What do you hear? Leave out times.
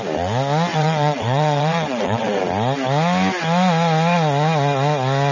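Two-stroke Ogawa chainsaw with a 22-inch bar sawing into a standing white seraya trunk, the engine running at high speed under load.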